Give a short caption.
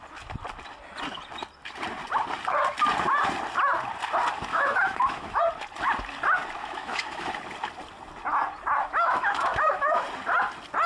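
Belgian Malinois yelping and barking in rapid short calls, coming in three bouts, while splashing about in a paddling pool.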